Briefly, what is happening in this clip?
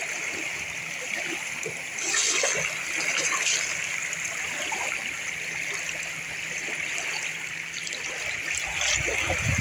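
Shallow mountain stream rippling and gurgling over gravel and stones where it runs into a lake, with small waves lapping at the shore.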